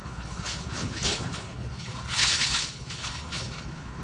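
A vehicle engine idling with a steady low rumble, with two short bursts of hiss about one second and two and a half seconds in.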